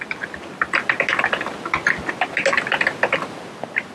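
Typing on a computer keyboard: a few scattered keystrokes, then a quick dense run from about a second in until shortly before the end.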